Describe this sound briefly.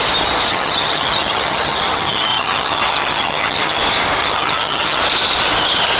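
Steady hiss of a trail camera's built-in microphone with outdoor woodland ambience.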